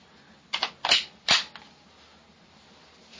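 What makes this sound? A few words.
cordless drill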